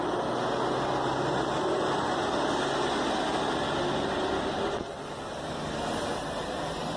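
NCTD Sprinter Siemens Desiro diesel railcar pulling out of the station and passing close by: steady diesel engine hum under running noise. The sound drops abruptly about four and a half seconds in.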